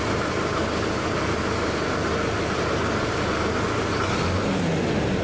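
Solis Yanmar 6024's four-cylinder diesel engine idling steadily, briefly a little louder about four and a half seconds in.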